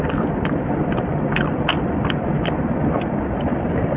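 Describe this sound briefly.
Close-miked eating by hand: chewing and many short wet mouth clicks, with fingers squishing rice and curry on a steel plate, over a steady hiss.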